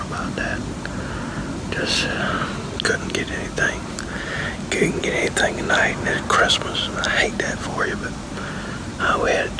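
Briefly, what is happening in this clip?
A man whispering close to the microphone, in short phrases with brief pauses between them.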